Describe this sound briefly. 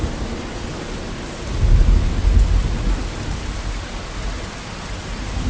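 Thunderstorm: steady rain with rolls of thunder.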